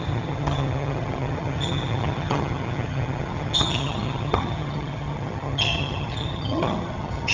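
Tennis rally: sharp ball strikes and bounces on the court, about one a second, with short high squeaks among them.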